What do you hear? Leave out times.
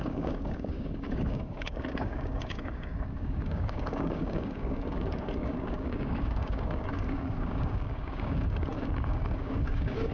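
Mountain bike riding down a rough dirt and gravel track: a steady rumble of tyres over the ground with wind on the microphone, and a few sharp knocks as the bike hits stones.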